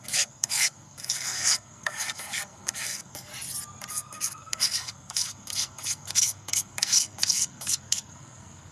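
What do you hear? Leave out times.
Metal spoon scraping sauce out of a metal camp pot: rapid runs of short scrapes.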